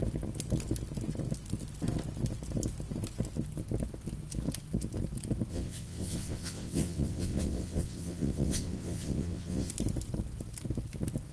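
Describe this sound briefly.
Logs burning in a fireplace: the wood crackles and pops in quick, irregular snaps over the low, steady rumble of the flames.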